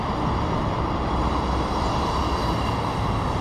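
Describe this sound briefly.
Steady rush of riding wind on a bicycle-mounted camera's microphone, mixed with the noise of surrounding city street traffic.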